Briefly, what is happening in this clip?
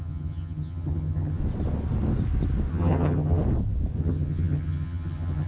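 Wind buffeting the microphone.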